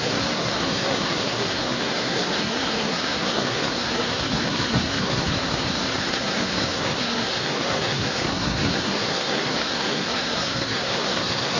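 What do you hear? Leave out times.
Waterfall in heavy flood: a loud, steady, unbroken rush of water with a strong hiss on top.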